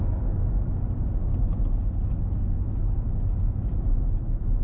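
Steady low rumble of road and engine noise inside a car cabin while driving at motorway speed.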